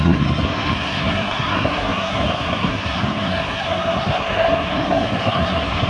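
Jet ski engine running steadily under load, pumping water up the hose to a flyboard, with the rush of the flyboard's water jets spraying down onto the lake.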